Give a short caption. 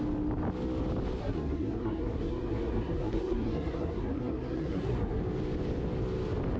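Outboard motor running steadily at speed, driving a small open fishing boat across a choppy sea, with the rush of water and wind on the microphone.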